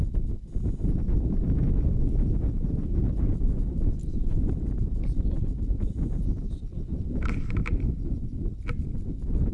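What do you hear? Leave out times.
Wind buffeting an outdoor action camera's microphone.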